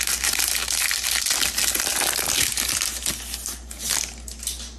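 Foil wrapper of a Topps baseball card pack crinkling as it is torn open and the cards are slid out. The crackling is dense for the first three seconds or so, then thins to a few single crinkles.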